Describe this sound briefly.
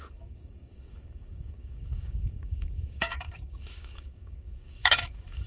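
Wooden chopsticks and a small camping frying pan clinking and scraping.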